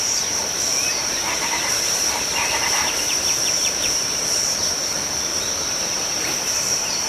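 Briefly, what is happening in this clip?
Steady, high-pitched insect drone that holds unbroken throughout, with faint scattered short chirps beneath it.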